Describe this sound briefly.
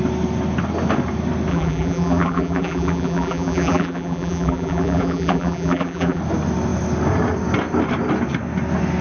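Tata Hitachi hydraulic excavator's diesel engine running steadily under load, with scraping and irregular knocks as the bucket digs into rocky soil and dumps it.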